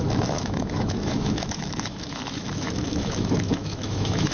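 Inside a moving passenger train: a steady low rumble of wheels running on the rails, with a dense patter of small clicks and rattles over it.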